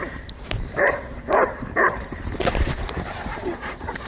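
A dog barking three times, about half a second apart, while dogs play rough together. A few sharp knocks follow.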